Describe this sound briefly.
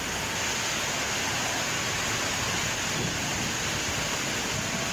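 Heavy rain falling on a busy city street, a steady even hiss mixed with passing motor traffic.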